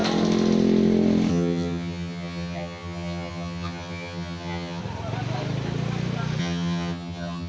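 A motorcycle engine running close by, its pitch dropping about one and a half seconds in and rising again a few seconds later, with faint voices over it; it cuts off abruptly near the end.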